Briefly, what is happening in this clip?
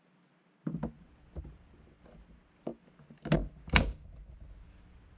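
Hard plastic knocks and clicks as a Ryobi P190 18V lithium battery pack is set onto a Ryobi P118B charger and slid into place.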